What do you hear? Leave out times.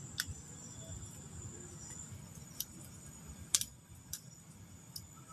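Wood campfire crackling with a handful of sharp pops.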